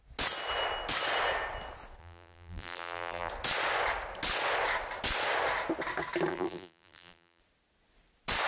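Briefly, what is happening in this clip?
STI 2011 pistol firing quick strings of shots with short pauses between them, steel reactive targets clanging and ringing when hit.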